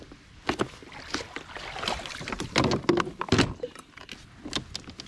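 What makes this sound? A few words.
kayak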